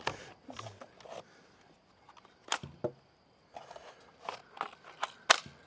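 Scattered clicks and knocks from a Steambow M10 crossbow being handled and turned over in the hands, the sharpest knock about five seconds in.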